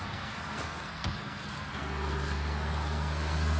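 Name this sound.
vehicle engine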